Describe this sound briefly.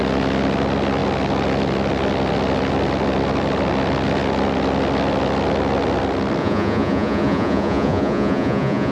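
Paramotor engine and propeller running steadily at a constant throttle.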